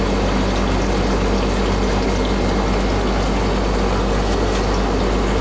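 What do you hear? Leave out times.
Steady trickling and bubbling of water in aquarium tanks, with a steady low hum underneath.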